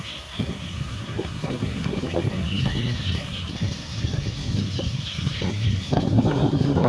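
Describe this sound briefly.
Water sloshing and splashing in an open garden well.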